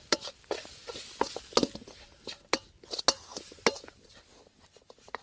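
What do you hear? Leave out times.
Wooden spoon stirring and scraping ground beef in a wok, with sharp clacks against the pan.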